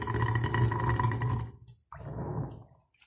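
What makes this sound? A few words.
chickpeas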